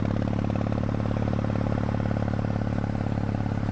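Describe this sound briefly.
Kawasaki W800's air-cooled parallel-twin engine running steadily as the motorcycle cruises on the road, with road and wind noise.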